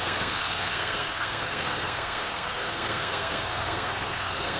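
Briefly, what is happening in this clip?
Small petrol engine driving a blade-and-screen chopper-grinder that is milling dried corn kernels into meal. It runs steadily under load: a constant rush of grain being ground over the engine's low hum.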